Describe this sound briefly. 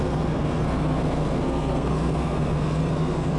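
Heavy diesel engines of a Scania coal-hauling truck and a CAT motor grader running steadily.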